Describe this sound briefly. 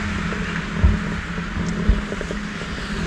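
Steady low hum of the Removu R1 gimbal's motors, picked up by the GoPro's microphone, over city street traffic noise.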